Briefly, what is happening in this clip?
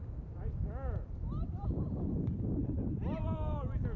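Wind buffeting the microphone with a steady low rumble, while volleyball players shout two calls during a rally.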